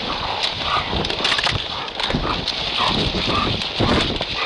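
Hunting hounds attacking a wolf: short dog yelps and snarls over the crackle and snap of twigs and brush.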